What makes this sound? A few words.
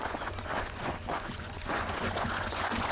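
footsteps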